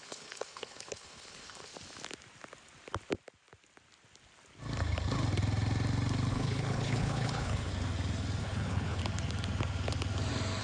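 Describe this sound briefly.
Heavy rain, with a dense, irregular patter of drops striking close to the microphone as sharp ticks.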